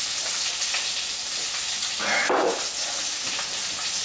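Hot grease sizzling steadily in a frying pan, a continuous hiss. One short breathy exhale comes about two and a half seconds in.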